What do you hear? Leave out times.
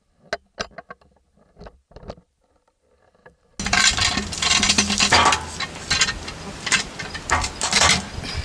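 A few faint clicks.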